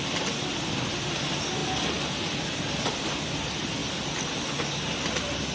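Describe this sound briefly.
Steady mechanical din of workshop machinery, with a few faint light clicks from charger shells being handled and the automatic taping machine cycling.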